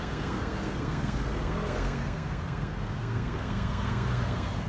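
Steady rumble of road traffic on a busy city street.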